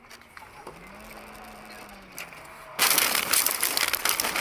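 Car interior road noise with a low tone rising and falling, then about three seconds in a sudden loud crashing, crackling noise lasting nearly two seconds as something strikes the car.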